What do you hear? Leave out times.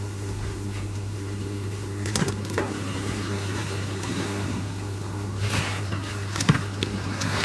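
A metal baking tray slid along an electric oven's wire rack, scraping and knocking, with the oven door clunking.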